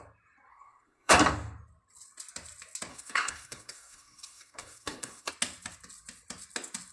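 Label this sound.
aluminium foil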